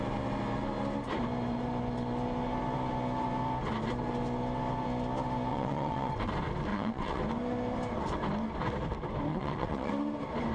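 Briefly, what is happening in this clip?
Toyota Corolla GT rally car's engine heard from inside the cabin, running hard at high revs. Its pitch holds steady.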